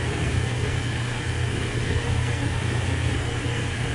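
Steady low hum with an even hiss underneath, constant throughout: the background noise of the recording microphone.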